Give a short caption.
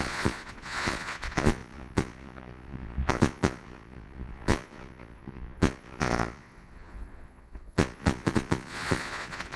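Jorge JW407 'The Legend' firework battery firing.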